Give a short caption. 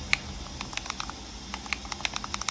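Fast, continuous typing on a split mechanical keyboard with a clear case.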